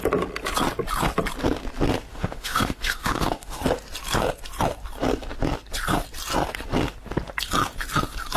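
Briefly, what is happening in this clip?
Ice cubes being crunched and chewed close to a clip-on microphone.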